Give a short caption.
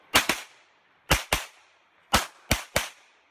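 Pistol shots fired in rapid pairs and short strings, about 35 in all.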